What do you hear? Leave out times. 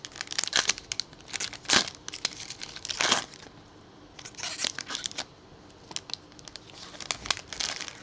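Shiny foil wrapper of an NBA Hoops Premium Stock trading-card pack being torn open and crinkled by gloved hands.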